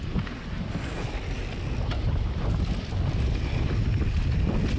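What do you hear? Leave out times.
Wind buffeting the microphone of a camera carried on a downhill mountain bike, with knobby tyres rumbling over a dusty dirt trail and the bike rattling over bumps.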